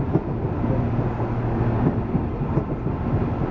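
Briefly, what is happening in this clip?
CPTM series 8500 electric multiple unit running into a station platform.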